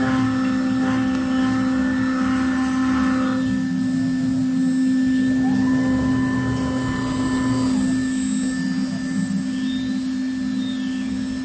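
2.2 kW ER20 CNC router spindle running at speed while milling aluminium, heard faintly as a steady single-pitched whine. Near the end, two faint higher whines rise and fall in pitch.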